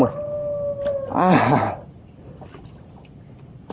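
A woman's long drawn-out excited cry, held on one pitch for about a second and sagging slightly at the end, then a second short cry. After it, a faint even series of high ticks, about four a second.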